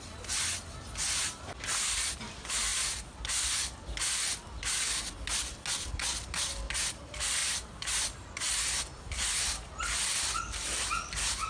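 A brush stroked back and forth over a surface, each stroke a short scratchy hiss, a little under two a second and coming faster in the middle.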